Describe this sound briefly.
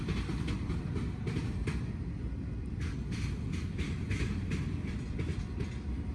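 Freight train of boxcars and tank cars rolling past at close range, its wheels clacking rapidly and continuously over the track joints above a steady low rumble.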